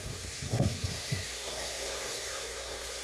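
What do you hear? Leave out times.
Electric dog grooming clippers with a #7 blade running with a steady hum.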